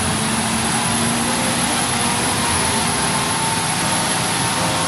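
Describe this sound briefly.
A Mahindra Xylo's diesel engine held at high revs.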